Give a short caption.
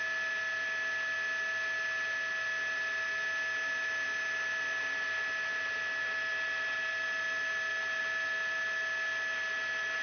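Helicopter turbine engine whine over a steady hiss, with several fixed high pitches that hold unchanged throughout.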